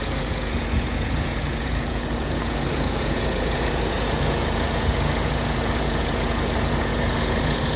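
Ford Focus ST's 2.0-litre turbocharged EcoBoost four-cylinder idling steadily.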